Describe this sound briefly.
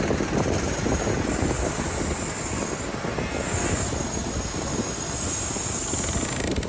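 Wind buffeting the microphone of a rider cycling along a road: a steady rumbling noise.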